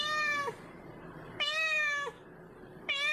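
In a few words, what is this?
cat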